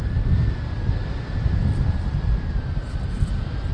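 Airflow buffeting the camera microphone on a tandem paraglider in flight: a steady, gusty low rumble, with a faint steady high tone running under it.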